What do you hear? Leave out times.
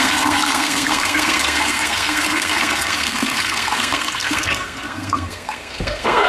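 Toilet flushing: a few sharp knocks.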